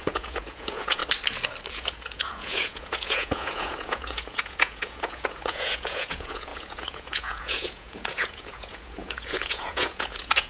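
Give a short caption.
Close-miked wet eating sounds: fingers squishing rice into curry gravy and a mouth chewing and smacking, a quick, uneven run of small clicks and squelches over a steady low hum.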